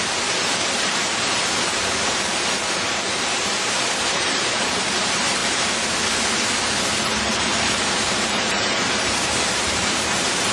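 Truck driving slowly down a rough sandy forest trail, heard as a steady, even rushing noise with no clear engine note. The truck is not four-wheel drive.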